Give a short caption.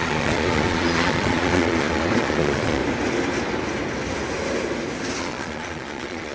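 Class 230 'Ludmilla' diesel locomotive passing by at close range.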